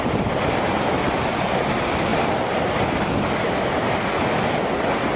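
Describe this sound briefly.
Steady wind noise rushing over the camcorder microphone.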